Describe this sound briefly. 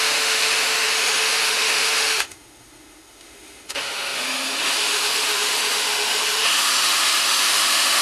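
Cordless drill running slowly, boring a hole through a multimeter's moulded plastic front panel with a bit that seems blunt.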